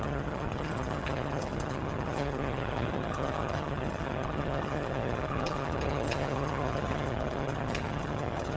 Köln, Maastrichter Str., backyard balcony - night ambience
backyard, night ambience: city sounds, voices, echo of trains
(SD702, Audio Technica BP4025)
24 April 2013, ~23:00